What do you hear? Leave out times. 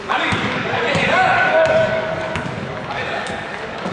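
Basketball bouncing on an indoor court floor during live play, with players and coaches shouting in a large sports hall.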